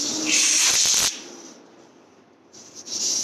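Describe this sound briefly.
Compressed air blown in four short, hissing bursts, the last one longest, clearing chips out of a stripped bolt hole in an aluminum K24 engine block that is being repaired with a HeliCoil insert.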